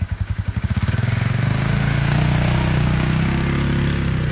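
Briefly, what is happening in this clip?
Polaris Ranger 570 UTV's single-cylinder engine idling with a steady, fast pulse, with a few clanks.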